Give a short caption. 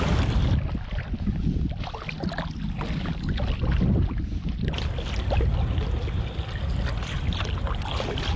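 Gusty wind noise on the microphone over water splashing and lapping against a Bergans Ally folding canoe's hull, with paddle strokes, as the canoe is paddled into a headwind through choppy waves.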